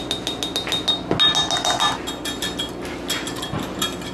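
Wire whisk clinking rapidly against the sides of a glass Pyrex measuring cup, whisking cornstarch into teriyaki sauce. The glass rings faintly after the hits, which come thickest about one and a half to two seconds in.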